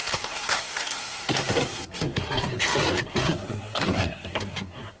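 A VCR's tape mechanism clicking, clunking and whirring as a cassette loads, over a hiss, going quieter near the end.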